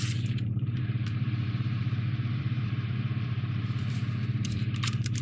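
A steady low mechanical hum, with a few light clicks of plastic model parts being handled about half a second in and again near the end.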